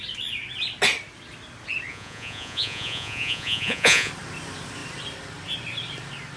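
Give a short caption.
Caged songbirds, mostly red-whiskered bulbuls, chirping and calling all through.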